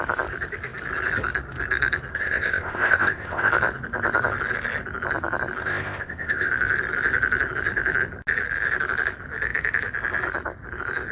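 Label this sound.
frog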